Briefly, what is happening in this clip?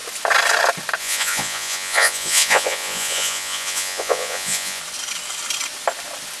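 A few faint clicks and knocks of wood and clamps being handled.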